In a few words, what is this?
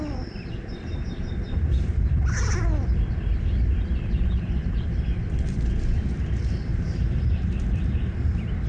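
animal call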